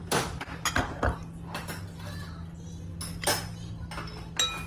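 Cutlery knocking and clinking against bowls during a noodle meal: several sharp, separate clinks, the last one near the end ringing briefly.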